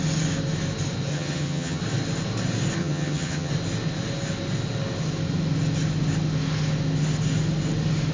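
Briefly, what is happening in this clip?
Sharpie permanent marker drawing on paper in many short, irregular strokes, over a steady low hum.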